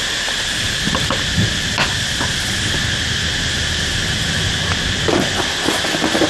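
Steady high-pitched insect chirring in two constant tones, with scattered light clicks and knocks, the sharpest about one and a half seconds in and a few more near the end.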